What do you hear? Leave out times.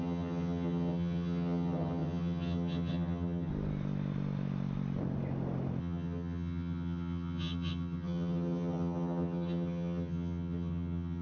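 Boom Vader minibike's single-cylinder engine, bored out to 141 cc and fed by a Nibbi carb, running under way, its revs rising and falling several times.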